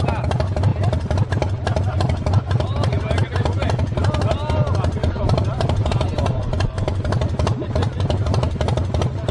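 1979 Harley-Davidson's V-twin engine idling loudly and steadily, with people talking over it.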